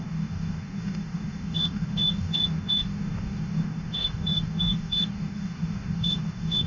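Candy Rapido washing machine control panel beeping as its buttons are pressed to step through the programmes: ten short, high beeps in quick runs of four, four and two.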